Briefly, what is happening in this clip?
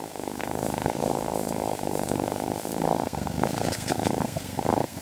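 Domestic cats purring close up.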